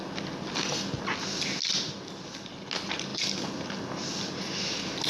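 Close-up mouth sounds of a person eating adobo and rice: lip smacks and chewing, with a few short sharp clicks, the loudest about two seconds in.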